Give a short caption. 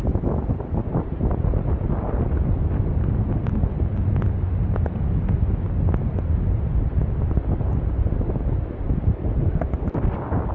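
Strong blizzard wind buffeting the microphone: a steady, deep rumbling rush with no letup.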